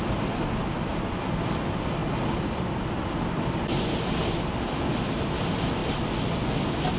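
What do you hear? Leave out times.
Strong blizzard wind blowing across the microphone, mixed with the steady noise of vehicles on a snowy highway.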